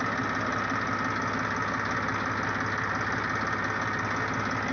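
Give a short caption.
Massey Ferguson 1035 DI tractor's three-cylinder diesel engine idling steadily.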